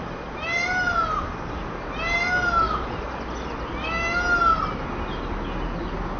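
A cat meowing: three drawn-out meows, each rising then falling in pitch, spaced a little under two seconds apart.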